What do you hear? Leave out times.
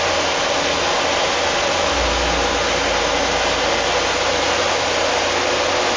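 Craftsman table saw started up.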